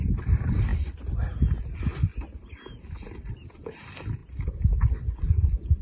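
Lions growling at a warthog kill, low uneven rumbles that ease off for a while in the middle.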